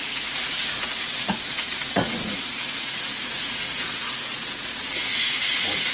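Ribeye steaks and pork loin sizzling steadily on hot cast iron grill pans while a steak is turned with tongs, with two light clicks about one and two seconds in. The sizzle grows louder near the end as the turned steak meets the hot pan.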